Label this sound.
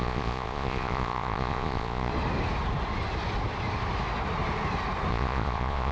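train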